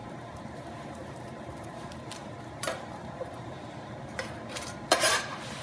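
Metal spatula on an electric griddle as a quesadilla is folded over: a few light taps, then a short, louder scrape about four and a half seconds in, over a faint steady hiss from the hot griddle.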